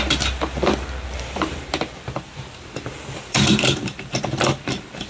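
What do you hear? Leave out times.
Irregular plastic clicks and knocks as small die-cast toy engines are moved and tapped about on a plastic pop-up toy and its buttons are handled.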